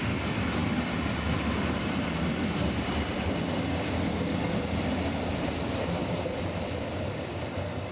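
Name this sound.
diesel railcar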